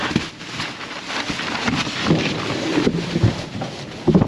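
Plastic trash bags rustling and crinkling as they are handled and shifted inside a dumpster, with a sharper knock near the end.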